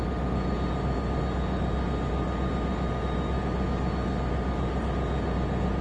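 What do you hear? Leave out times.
Stationary NJ Transit passenger train running at the platform.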